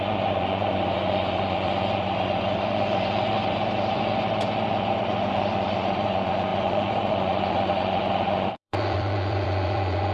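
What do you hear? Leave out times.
Steady drone of farm machinery running. First an engine runs at an even pitch while a forage harvester chops corn. After a short break, the drive of an H&S forage box wagon turns its beaters and conveyor as it unloads chopped corn silage, with a deeper, steady low hum.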